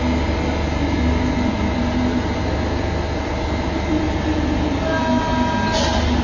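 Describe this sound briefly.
Hydraulic pump of a Steelmaster 90-ton CNC press brake running with a steady low hum between bends.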